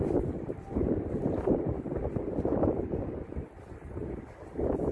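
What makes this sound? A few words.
wind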